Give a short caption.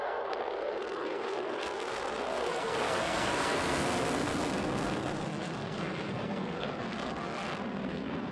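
Boeing F-15QA fighter's twin General Electric F110 turbofan engines running loud and continuous during a flying display.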